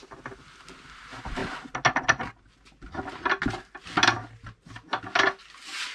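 Dry groundbait mix poured from a plastic bucket into a bait bowl: a soft hiss of the crumbly mix sliding out, then a run of knocks and clatters as the bucket is tapped and handled, with a loud thump near the end.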